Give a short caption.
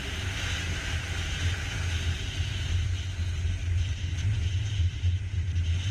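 VW Polo G40's supercharged 1.3-litre four-cylinder engine running under load as the car drives.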